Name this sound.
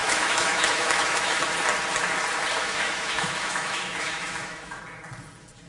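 applause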